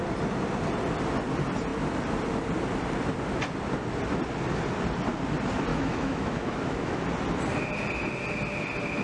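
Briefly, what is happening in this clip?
Metro-North M8 electric railcar trains running through the station, a steady loud rumble of wheels on rail throughout.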